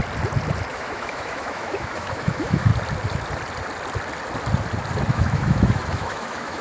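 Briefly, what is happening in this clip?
Shallow river water flowing and rippling over stones: a steady rushing murmur.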